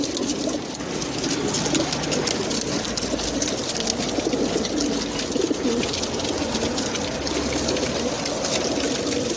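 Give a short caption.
Many racing pigeons cooing together inside the crates of a pigeon transport trailer, a steady dense chorus, with a few light knocks here and there.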